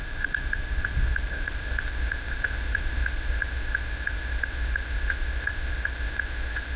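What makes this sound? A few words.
underwater camera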